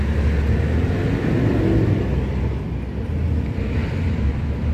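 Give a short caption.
Road traffic noise.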